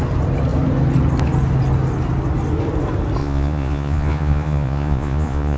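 A steady low mechanical hum with a noisy background, like a running engine.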